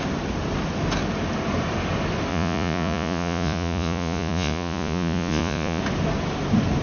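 Steady low rumble of the crane truck's and mini excavator's engines running, with a few faint ticks over it.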